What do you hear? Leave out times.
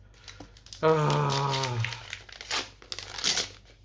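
Foil booster-pack wrapper crinkling and tearing as it is opened, with cards being handled.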